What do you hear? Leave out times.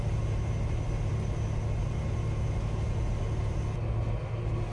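Semi-truck's diesel engine and road noise droning steadily inside the cab while cruising at highway speed.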